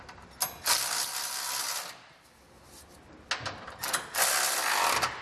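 Cordless ratchet with a 19 mm socket running in two spells of about a second and a half each, snugging down two M12 bolts.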